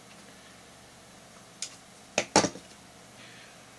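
Small hand work with fine wire and small metal tools at a wooden jig: a faint click a little before halfway, then two sharp knocks close together just after halfway.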